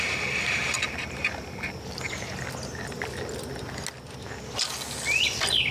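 A bird calling: a quick run of rising chirps near the end, over a quiet background broken by a few sharp clicks.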